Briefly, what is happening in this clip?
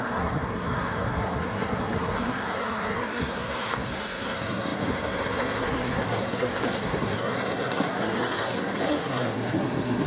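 Manx Electric Railway tram hauling a trailer and a mail van runs past close by, its wheels clattering and squealing on the rails.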